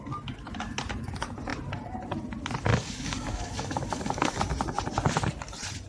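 Salt crystals poured from a small steel cup into a large steel bowl: a faint, dense trickle of tiny ticks and hiss as the grains land on the steel and on the chilli powder.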